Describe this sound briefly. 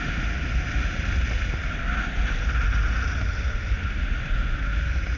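Wind buffeting the microphone of a body-worn action camera.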